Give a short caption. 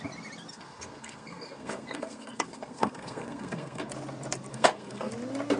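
Socket ratchet clicking in rapid runs as a car's wheel nuts are wound on and tightened.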